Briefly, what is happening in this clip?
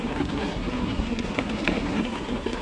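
Mountain bike riding over a rough dirt singletrack: continuous rumbling and rattling from the tyres and bike, with wind noise on the camera microphone and a steady low hum underneath.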